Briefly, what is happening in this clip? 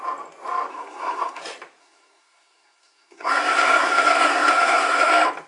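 Cricut cutting machine's motors running in spells.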